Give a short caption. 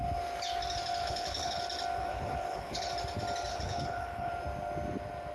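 High, fast trilling call from a small animal.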